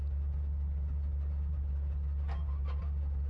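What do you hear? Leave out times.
Side-loader log truck's engine idling steadily.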